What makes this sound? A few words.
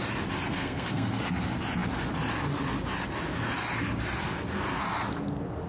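board eraser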